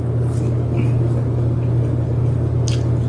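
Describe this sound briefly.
Chewing and biting into crispy broasted chicken, with scattered short crunchy clicks, over a steady low hum.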